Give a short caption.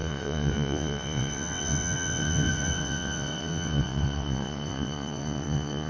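Siemens electric multiple unit train arriving and slowing along the platform.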